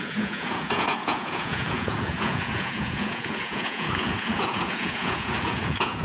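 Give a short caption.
Heavy diesel engines and machinery running loudly and steadily, with a dense rattling texture.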